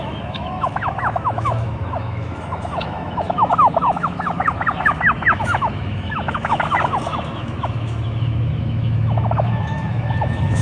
Sound effects > Animals
Fowl - Turkey; Two Turkeys Yelping, Close Perspective
Two turkeys clucking or yelping.
barn, cluck, farm, poultry, turkey, yelp